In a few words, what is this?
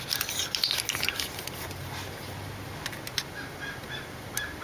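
hand tool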